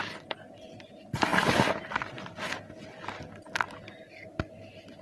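Fingers crushing and crumbling blocks of gym chalk in loose chalk powder: soft crunches and scattered small crackles, with one longer crumbling crunch about one and a half seconds in.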